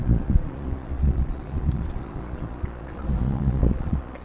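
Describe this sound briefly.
Wind buffeting the microphone in irregular low gusts, with faint high chirping in the background.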